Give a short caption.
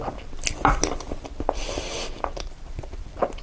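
Close-miked mouth sounds of someone eating soft chocolate whipped cream.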